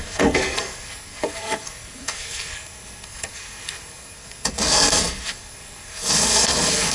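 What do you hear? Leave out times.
Wood scraping and rubbing against wood in several irregular drawn-out strokes, with a few sharp knocks.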